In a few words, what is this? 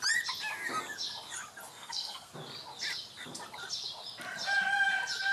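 puppy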